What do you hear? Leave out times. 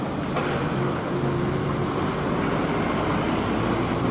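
Heavy diesel trucks on a hill road, their engines running steadily as they pass, the engine note slowly falling and rising, over a continuous rumble of road traffic.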